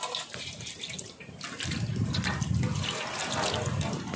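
Cooking oil poured in a thin stream from a plastic sachet into a large metal pot, a steady trickling splash. A low rumble sets in about two seconds in.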